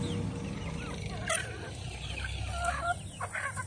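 A flock of chickens clucking while pecking at feed, many short calls overlapping, with one sharper, louder call about one and a half seconds in.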